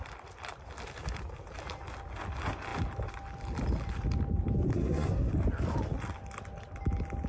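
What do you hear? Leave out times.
Potting soil pouring from a plastic bag into a concrete urn planter, the bag crinkling and rustling as it is shaken, in several uneven surges.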